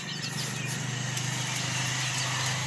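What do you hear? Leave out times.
A brood of quail chicks peeping constantly, with light scratching and pecking ticks and brief wing flutters as they jostle around a dish.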